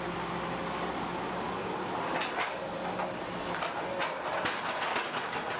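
Doosan DX380LC crawler excavator's diesel engine running steadily, with several sharp knocks and clanks as its grab works among rock armour.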